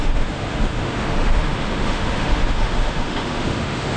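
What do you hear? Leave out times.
Volvo L180H wheel loader's diesel engine running as it drives and pushes its wide bucket into a pile of sugar beets, under a steady rushing noise. Gusts of wind rumble on the microphone.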